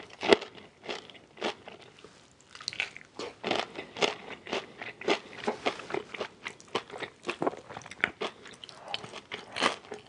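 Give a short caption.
Close-miked chewing and biting of crispy fried chicken: the crunch and crackle of fried batter breaking between the teeth, in quick irregular bursts, with wet chewing of the meat.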